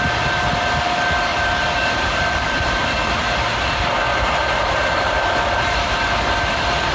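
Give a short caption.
Distant BNSF freight train approaching: a faint, steady rumble and hum.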